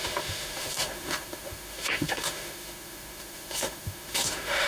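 Playing cards being flicked and laid down one at a time onto a pile on a carpeted floor: a scattering of light, sharp card snaps, with a quick run of three a little past two seconds in.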